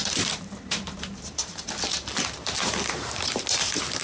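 A dog nosing into and pushing a Christmas stocking full of chews across the floor: irregular crinkling and rustling of the stocking and its contents, with a sharper crackle about three-quarters of the way through.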